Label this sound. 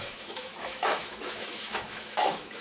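dishes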